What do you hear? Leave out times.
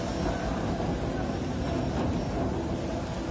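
Tunnel boring machine's cutterhead grinding through the rock face at breakthrough: a loud, steady heavy rumble.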